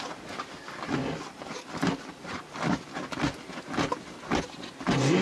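Feathers being pulled from a chicken by hand, a short sharp rip with each pull, roughly one a second. A voice starts near the end.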